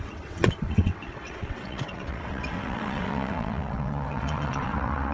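A motor vehicle drives past, its tyre hiss and low engine hum swelling from about one and a half seconds in. Two sharp knocks come about half a second in.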